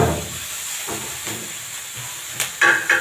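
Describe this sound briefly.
A metal spoon scraping and tapping in a frying pan on a gas stove. A steady hiss runs under it, and a few short, sharp clinks stand out.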